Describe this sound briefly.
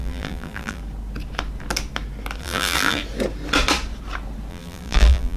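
Plastic CD jewel case being opened and handled: a scatter of sharp plastic clicks and taps, a brief rustle.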